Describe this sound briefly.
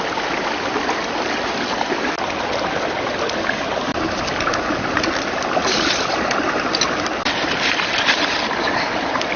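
Kindling twigs crackling and snapping as a charcoal fire catches, over a steady rushing background.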